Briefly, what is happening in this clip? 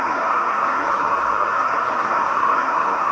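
Camp Chef Mountain Series Stryker canister stove burner running with a steady hiss, heating a pot of water that is already steaming, close to the boil.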